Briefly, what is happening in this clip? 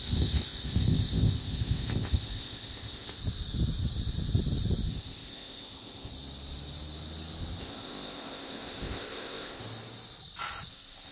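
Steady high-pitched insect chorus from the roadside scrub.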